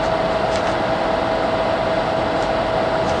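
Toolcon × CODE26 mini electric fan heater running: its fan blows a steady rush of air with a constant humming tone underneath.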